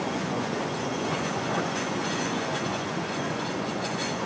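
Steady city street traffic noise, with a few light ticks near the end.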